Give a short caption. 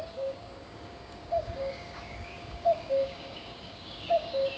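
Male common cuckoo calling its two-note "cuck-oo".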